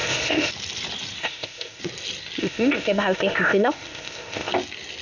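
Pork pieces frying and sizzling in curry in a pan while a metal ladle stirs them, with a sharp knock of the ladle against the pan about half a second in.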